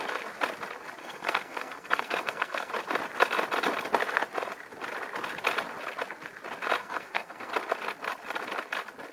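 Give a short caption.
Bicycle tyres rolling and crunching over a gravel dirt road, a constant crackle of small clicks and rattles.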